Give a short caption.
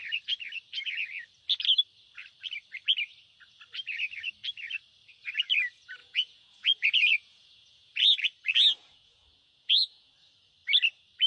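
Red-whiskered bulbuls giving rapid, harsh chattering "ché" calls, the aggressive challenge calls used to stir caged bulbuls into fighting form.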